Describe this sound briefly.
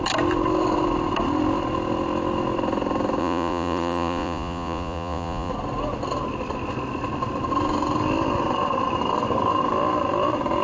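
Dirt bike engine running and revving up and down on a rough forest trail.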